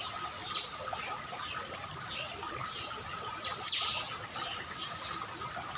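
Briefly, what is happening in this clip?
Steady high-pitched drone of insects.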